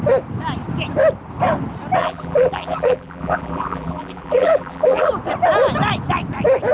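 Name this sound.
dog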